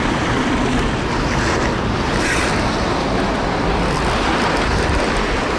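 Small waves washing up a sandy beach, a steady surf rush with wind buffeting the microphone, and a brief louder rush about two and a half seconds in.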